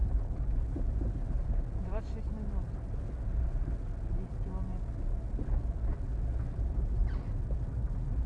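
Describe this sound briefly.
Car running at low speed, heard from inside the cabin: a steady low engine and road rumble, with a few light clicks and knocks.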